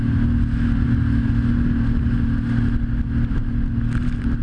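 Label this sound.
jet ski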